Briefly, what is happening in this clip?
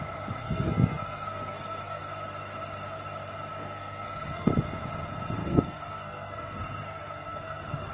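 Aquarium diaphragm air pump running with a steady hum while it inflates a vinyl paddling pool.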